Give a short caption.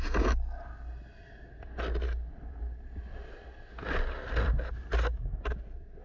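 Underwater sound picked up by a camera in its housing: a constant low water rumble with many knocks and scrapes as the breath-hold diver moves through the water.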